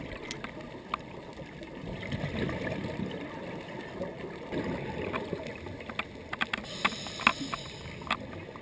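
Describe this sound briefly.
Scuba diver's regulator breathing heard underwater.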